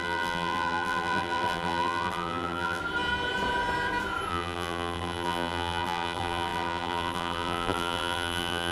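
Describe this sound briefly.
Emergency-vehicle siren wailing in a slow rise and fall.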